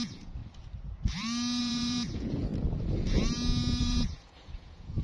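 Snake charmer's been (pungi) sounding one held note about a second long, repeated about every two seconds, each note bending up briefly as it starts.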